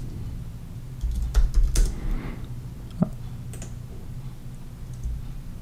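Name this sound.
keyboard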